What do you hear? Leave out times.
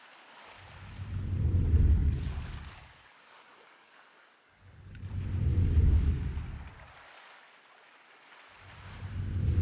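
Ocean surf.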